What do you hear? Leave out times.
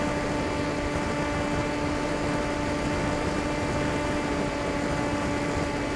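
Electric motor and propeller of an FPV model aircraft running at steady cruise throttle, picked up by the onboard camera as a steady tone over a haze of wind rush.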